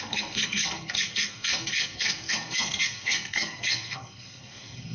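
A fork scraping rhythmically against the bottom of a frying pan as egg is stirred, about four strokes a second; the strokes stop about four seconds in.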